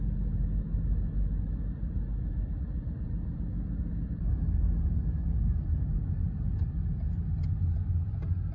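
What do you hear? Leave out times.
Car interior road noise.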